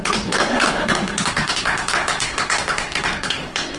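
Brief, sparse applause from a small audience: a few people clapping unevenly, stopping just before the end.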